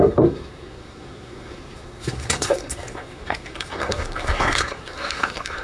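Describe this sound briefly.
A Weimaraner eating raw food from a stainless-steel bowl: irregular wet chewing, crunching and licking clicks.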